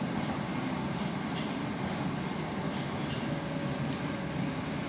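Moskva-2020 (81-775) metro train running at speed through a tunnel, heard from inside the car: a steady, loud rumble of wheels and running gear. A faint steady whine joins about two-thirds of the way in.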